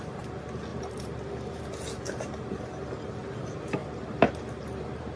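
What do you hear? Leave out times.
Close-up mouth sounds of someone eating fried chicken.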